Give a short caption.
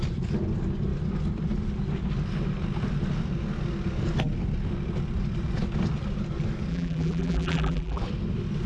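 Mountain bike ridden along a dirt forest trail: a steady rumble of tyres on the ground, with scattered clicks, knocks and rattles as the bike goes over bumps.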